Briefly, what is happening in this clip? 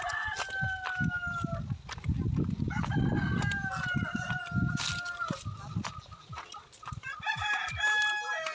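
Roosters crowing, about three long crows one after another, over low rumbling noise on the microphone.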